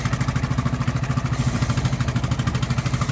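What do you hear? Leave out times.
Fishing boat's engine running steadily.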